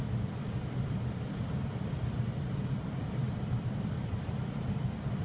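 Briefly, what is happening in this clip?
Airliner on its landing descent: steady engine and airflow drone, a low hum with an even hiss over it.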